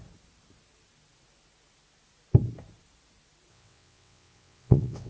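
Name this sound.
darts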